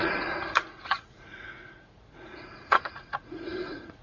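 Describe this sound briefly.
A man breathing in a steady rhythm close to the microphone while straining to work a pump motor into place by hand. A few sharp clicks come from the metal parts being handled.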